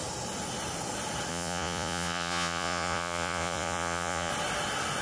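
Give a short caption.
Gravity-feed airbrush hissing steadily as it sprays thinned paint.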